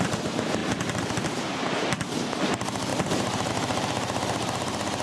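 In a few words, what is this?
machine gun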